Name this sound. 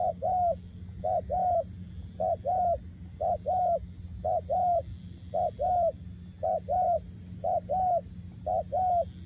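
dove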